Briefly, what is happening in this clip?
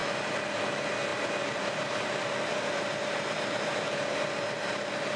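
Helicopter in flight heard from inside the cockpit: steady engine and rotor noise, a constant hum over an even rushing sound.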